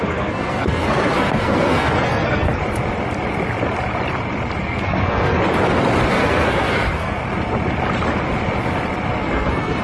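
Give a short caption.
Kayak paddle strokes swishing and splashing in the sea, with wind noise on the microphone and lapping water throughout.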